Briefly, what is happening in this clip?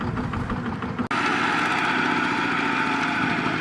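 Kubota RT120 walking tractor's single-cylinder diesel engine running steadily while it pulls a trailer loaded with rice sacks.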